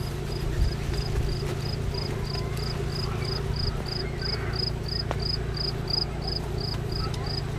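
A cricket chirping in short, even pulses at one high pitch, about three a second, stopping shortly before the end, over a steady low rumble.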